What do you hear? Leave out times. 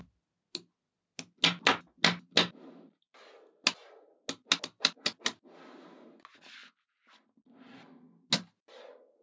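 Small neodymium magnetic balls clicking and snapping together as they are placed one by one, in quick runs of sharp clicks with short pauses between.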